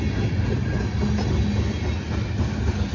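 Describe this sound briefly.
Freight train of crude-oil tank cars rolling past: a steady low rumble of the wheels and cars.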